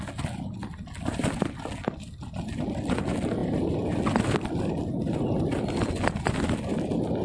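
Wind rushing over the microphone of a camera on a moving bicycle: a steady low rumble with a few brief knocks and rattles along the way.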